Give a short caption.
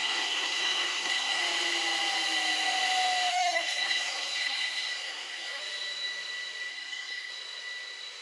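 London Overground Class 378 electric multiple unit coming in along the platform. The rumble of its wheels on the rails builds, with a steady high whine and lower whines that fall in pitch as it passes and slows.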